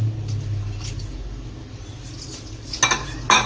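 Glass bowls clinking as chopped onion is tipped from a small glass bowl into a glass mixing bowl: quiet at first, then three sharp clinks near the end.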